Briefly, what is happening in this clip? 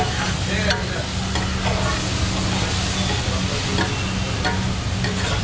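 Rice sizzling on a large flat tawa griddle as a long metal spatula scrapes, stirs and turns it, with scattered clicks of the spatula on the pan. A steady low hum runs underneath.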